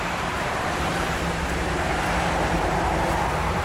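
Steady low rumble of road traffic passing below, outdoors.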